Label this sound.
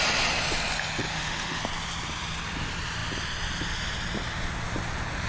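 firework fuse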